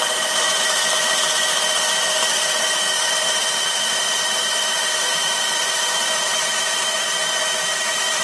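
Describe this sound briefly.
DeWalt cordless hammer drill in drill mode on low speed (speed 1), running continuously as a spade bit bores a hole into a wooden beam.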